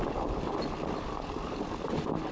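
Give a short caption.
Bikepacking bike ridden over a rough mountain trail: steady tyre noise with irregular clattering and rattling from the bike and its loaded bags over the bumps.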